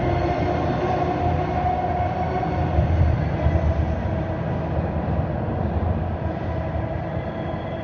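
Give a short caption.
Toronto Rocket subway train pulling out of the station, its traction motors whining and rising in pitch as it accelerates over a rumble from the wheels.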